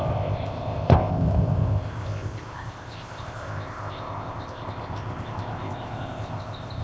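Small birds chirping over a steady low background rumble, with a horse's hooves falling softly on arena sand. A single sharp knock comes about a second in.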